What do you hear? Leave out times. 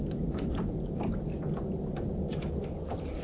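Water lapping and rumbling against a fishing kayak's hull, with low wind noise. Scattered small clicks and knocks come from the spinning rod and reel being worked.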